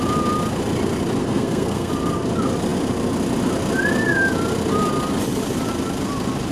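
A 1985 MAN SL200 city bus's diesel engine running while the bus drives slowly, heard from inside the passenger saloon. Short, wavering high squeals come and go over the engine noise.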